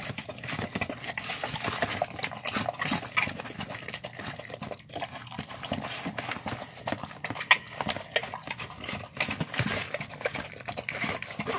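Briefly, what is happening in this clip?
Dogs eating a wet mash of chicken, rice, vegetables and lentils from a plastic tub: rapid, irregular wet smacking, chewing and lapping, full of small clicks.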